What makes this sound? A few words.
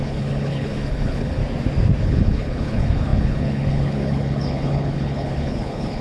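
dog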